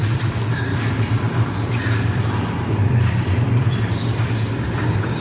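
The stage accompaniment for a dance: a steady low drone with scattered knocks and short high chirps over it.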